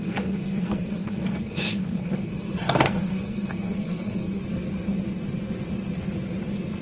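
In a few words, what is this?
gas stove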